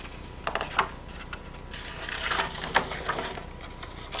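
Pages of a hardcover picture book being turned and flipped by hand: faint paper rustling with a few light taps, and a longer rustle about halfway through.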